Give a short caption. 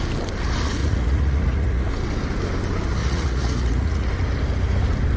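Wind buffeting the microphone in a loud low rumble over the open sea.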